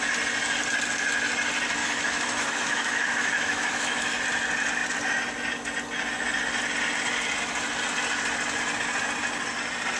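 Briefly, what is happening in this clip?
Model trains running on a layout: the steady whir of small electric motors and wheels rattling along the track.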